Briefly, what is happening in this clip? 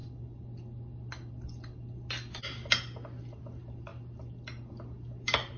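Metal spoon clinking and scraping against a stone molcajete and a glass dish while stirring chopped raw shrimp in lime juice: a handful of separate clinks.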